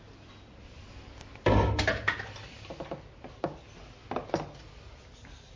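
Steel ladle knocking against a large stainless-steel tray as meat is broken up on it: one loud clank about a second in, then a string of lighter knocks and taps over the next three seconds.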